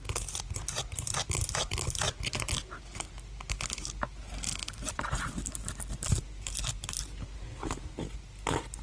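Close-up handling sounds from hands working an object near the microphone: irregular soft clicks and crinkles, with one sharp click about six seconds in.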